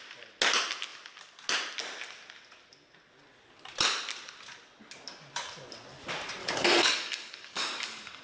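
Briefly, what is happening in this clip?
.22 rimfire benchrest rifle shots.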